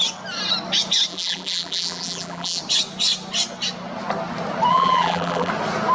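Baby macaque squealing in rapid, high-pitched cries, about two or three a second, then a few longer, arching whimpers in the last couple of seconds.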